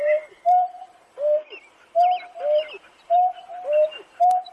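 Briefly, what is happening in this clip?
Greater painted-snipe calling.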